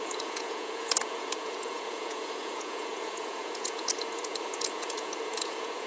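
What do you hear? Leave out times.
Metal tongs clicking against a glass mixing bowl and wet squishing as raw chicken strips are turned in marinade, over a steady background hum.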